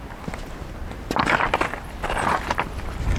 alt reddevitz: strand - the city, the country & me: soundwalk at the beach
the city, the country & me: october 3, 2010